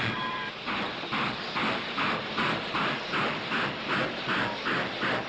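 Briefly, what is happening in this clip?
Steam locomotive and freight train running.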